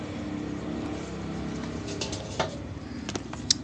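A steady low background hum, with a few short light clicks and taps in the second half.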